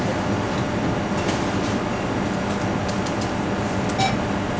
evening, small supermarket, entrance area
Cologne, Germany, December 2010